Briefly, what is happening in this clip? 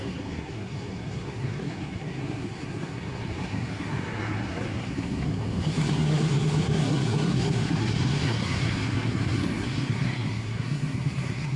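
A diesel-electric locomotive passes close.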